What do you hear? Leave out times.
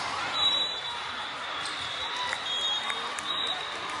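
Volleyball rally on a hardwood gym court: scattered sharp smacks of the ball being served, passed and hit, with short high squeaks and players and spectators calling out, all echoing in a large hall.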